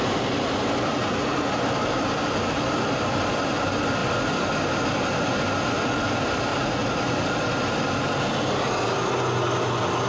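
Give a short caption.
Steady aircraft engine drone heard from inside the cabin in flight.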